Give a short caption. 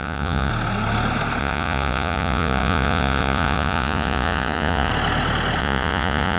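Kubota M6040SU tractor's diesel engine running under load as it drives a rear rotary tiller through flooded paddy mud, its pitch rising and falling a little.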